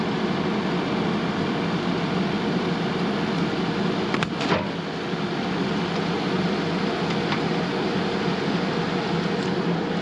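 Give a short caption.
Bulldozer's diesel engine running steadily while the blade presses down.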